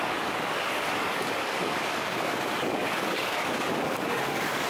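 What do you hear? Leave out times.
Steady city street noise, an even wash of traffic and street sound with no single event standing out.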